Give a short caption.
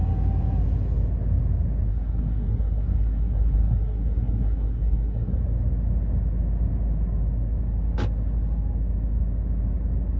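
Vehicle driving at steady highway speed: a constant low drone of engine and road noise with a steady hum.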